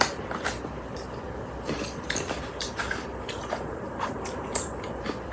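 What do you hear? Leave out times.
Spoon clicking and scraping against a bowl while stirring rice in soup: about a dozen small, sharp, irregular clicks.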